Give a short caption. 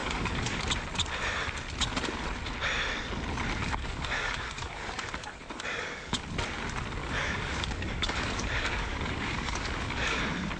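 Mountain bike riding down a dirt trail: tyres rolling over dirt and stones and the bike rattling over bumps, under steady wind rush on the microphone.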